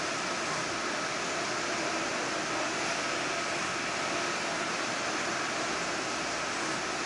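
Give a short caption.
EFI VUTEk HS100 Pro UV LED inkjet printer running while printing a vinyl banner: a steady mechanical whir and hiss with no breaks.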